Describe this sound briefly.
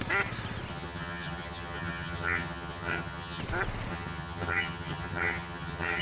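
Ducks quacking.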